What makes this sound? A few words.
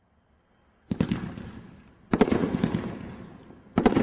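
fireworks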